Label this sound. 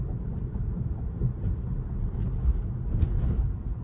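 car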